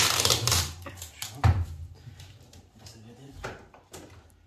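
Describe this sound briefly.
Packing tape and protective wrapping being pulled and crinkled while a new microwave oven is unwrapped, in two louder rustling spells.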